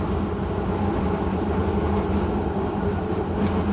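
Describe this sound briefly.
Light-rail tram running along its track: a steady rumble of wheels and running gear with faint scattered rail clicks.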